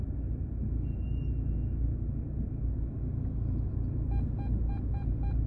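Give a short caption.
Steady low rumble of a car's engine and road noise heard from inside the cabin.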